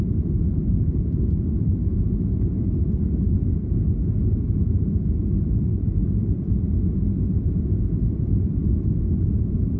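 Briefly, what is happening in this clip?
Steady low rumble of a Boeing 737-800's CFM56-7B jet engines and rushing air, heard inside the passenger cabin during the climb after takeoff.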